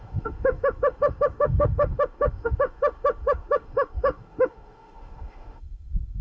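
Greater roadrunner calling: a rapid run of about twenty even, similar notes, roughly five a second, that starts just under half a second in and stops about four and a half seconds in. Wind rumbles on the microphone underneath.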